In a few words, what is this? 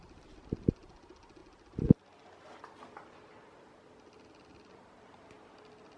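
knocks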